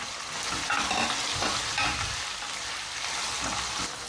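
Diced chicken breast and chopped red onion sizzling in hot oil in a frying pan, stirred with a wooden spoon that scrapes across the pan bottom in a few short strokes.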